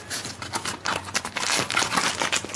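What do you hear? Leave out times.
Packaging handled during an unboxing: a cardboard box opened and a plastic-wrapped selfie stick drawn out, with crinkling plastic and rustling cardboard.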